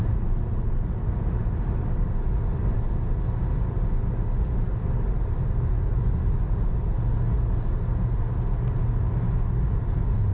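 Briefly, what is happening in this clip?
Steady road and engine noise heard inside a moving car's cabin, a low even rumble with a constant hum.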